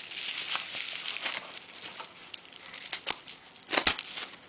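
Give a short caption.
Scissors cutting paper-backed bubble wrap along the edge of a wooden block: a continuous crinkling of the plastic with a few sharp snips.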